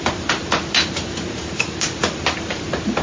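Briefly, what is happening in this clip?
Hands tapping and patting down the arms and shoulders over a cardigan.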